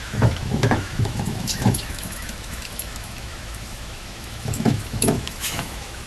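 Dogs eating from bowls on a wooden deck: scattered clinks and knocks, in one cluster from about half a second to one and a half seconds in and another around four and a half seconds in.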